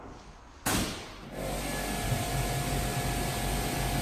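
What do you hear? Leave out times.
A few scattered knocks.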